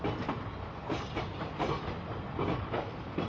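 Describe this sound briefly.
Passenger train running along the track, heard from on board.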